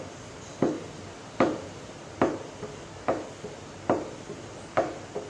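Wooden ghotna (haleem masher) pounding thick boiled lentils in a large pot. It strikes a steady knock a little faster than once a second, working the lentils down into a smooth paste.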